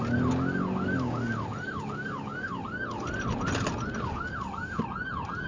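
Police siren on a fast yelp, about three to four rapid pitch sweeps a second, heard from inside a moving police cruiser over its engine and road noise.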